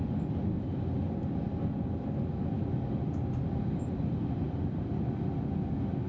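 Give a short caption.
Berlin S-Bahn electric train running along the track, heard from inside the driver's cab: a steady rolling rumble with a faint motor hum, and a few faint ticks.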